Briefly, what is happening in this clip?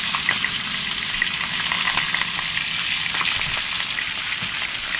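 Pork belly, mushrooms and garlic sizzling on a hot grill pan: a steady frying hiss with scattered small pops and crackles.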